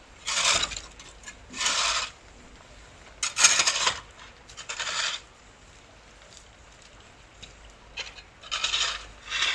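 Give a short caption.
A mucking-out shovel scraping and knocking on a concrete yard in several short bouts.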